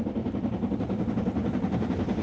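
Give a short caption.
LMS Stanier 8F 2-8-0 steam locomotive approaching at the head of a goods train, its exhaust and the rumble of the train growing steadily louder.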